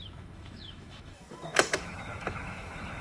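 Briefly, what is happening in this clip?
Old Novosonic table radio.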